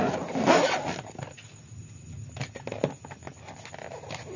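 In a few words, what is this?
balloon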